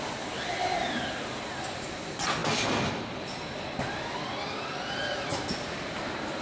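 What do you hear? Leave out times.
Top-load case packer running, packing 2-litre PET bottles into cartons: steady machine noise with scattered sharp clicks and clacks, and whines that rise and fall as the gripper head moves.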